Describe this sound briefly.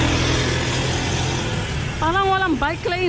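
Steady low rumble of wind on the microphone mixed with street traffic, heard while riding a bicycle through city streets.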